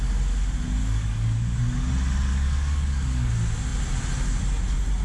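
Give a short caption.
Cargo truck's engine running while under way, a steady low drone over road noise.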